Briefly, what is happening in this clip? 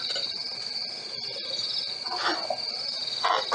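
Crickets trilling steadily in a high, even chirr.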